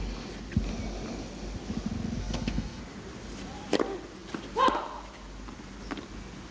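Tennis ball bounced several times on the clay before a serve, then the sharp crack of the racket striking the serve about three and a half seconds in. A short shout follows about a second later, then another ball strike, over a low background murmur.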